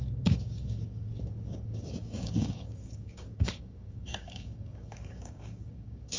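Jewellery being handled on a cloth-covered table: scattered faint clicks and taps of beads and metal pieces. Near the end a loud burst of crinkling plastic, as an item comes out of its plastic bag.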